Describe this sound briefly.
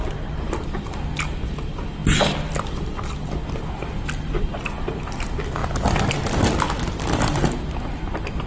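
Close-miked eating of fried instant noodles and crisp seroja crackers.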